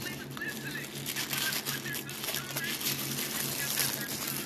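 Tissue paper rustling and crinkling in irregular crackles as it is pulled off a statue by hand, over a steady low hum.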